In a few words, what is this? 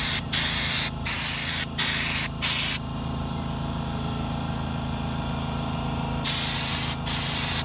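spray gun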